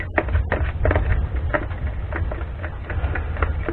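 Metal stirrer scraping and tapping against the sides of a plastic bucket while mixing thick acrylic primer, in short irregular clicks several times a second.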